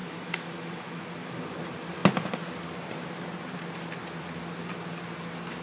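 Handling noise from a netbook being taken apart by hand: a faint click about half a second in, then one sharp click about two seconds in followed by a few lighter ticks, over a steady faint hum.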